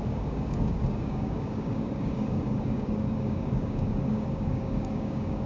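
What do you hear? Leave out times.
Mazda CX-3 driving at a steady speed, heard from inside the cabin: an even low drone of tyre, road and engine noise.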